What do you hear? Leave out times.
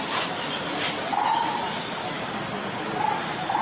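Short animal calls, about a dozen, repeated irregularly, each a brief mid-pitched note.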